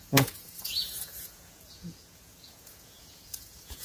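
Sparse sounds of young bamboo shoots being handled among dry, burnt bamboo stems, with a few small sharp snaps near the end. A brief high bird chirp comes about half a second in.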